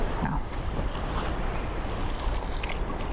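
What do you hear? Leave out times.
Strong wind buffeting the microphone, a steady heavy rumble, over water lapping below the jetty.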